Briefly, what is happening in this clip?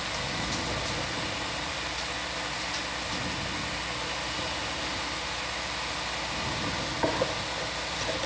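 Steady background hiss of the control-room audio feed.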